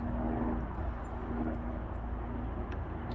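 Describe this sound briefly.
A steady low motor hum with a deep rumble underneath, over faint scattered clicks of a hand screwdriver turning screws into a car door's metal lock bracket.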